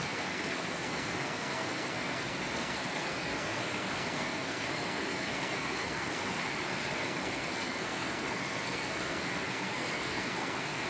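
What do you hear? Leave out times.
Heavy rain pouring down steadily, a dense even hiss, with water running off a roof edge.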